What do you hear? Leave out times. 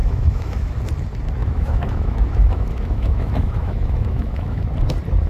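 Wind buffeting the microphone: a continuous low rumble that rises and falls with the gusts.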